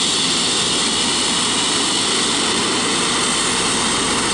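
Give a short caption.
Eurocopter EC135 T2+ helicopter running on the ground with its rotor turning: the steady whine of its twin Turbomeca Arrius 2B2 turboshaft engines over the rotor noise.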